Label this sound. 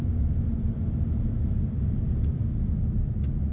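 truck engine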